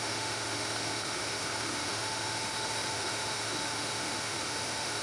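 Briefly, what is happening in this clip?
Home-movie film projector running.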